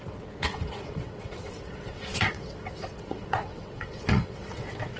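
Four scattered soft taps and clicks, the last the loudest, as round melt-and-pour soap bars are pushed out of a silicone mold and set down on a mat.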